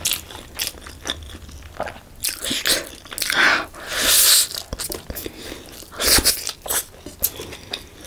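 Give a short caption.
A person eating spicy instant noodles by hand, slurping strands into the mouth and chewing. The noises come in an irregular run, with a few louder, longer slurps between the quicker chewing sounds.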